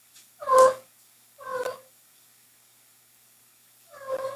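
Adult domestic cat (the mother cat) giving three short meows, the first the loudest: a mother cat calling to her kitten as she checks in on him.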